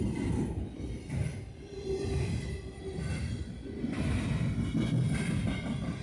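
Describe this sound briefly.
Double-stack intermodal freight train rolling past close by: a steady rumble of steel wheels on rail that swells and fades as each car's wheel sets go by, with quick clacks over rail joints and a thin wheel squeal that keeps coming back.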